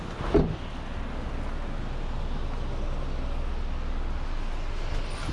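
A car door slams shut with a knock about half a second in, over a steady low rumble. Another knock and thud comes near the end.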